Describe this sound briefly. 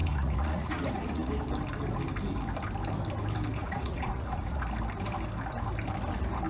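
Water running from a dragon spout into the stone basin of a shrine purification fountain (temizuya): a steady trickle and splash.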